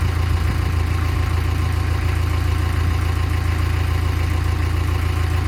engine of my narrowboat Celestine